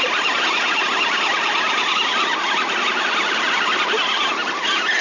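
Electric motors of two RC trucks whining steadily under load as they pull against each other on a taut chain in mud.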